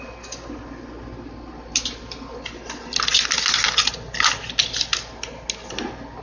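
Crumpled sheet of lined notebook paper crinkling and rustling as it is handled and pressed flat on a table: a run of quick crackles, thickest about two and a half to three and a half seconds in.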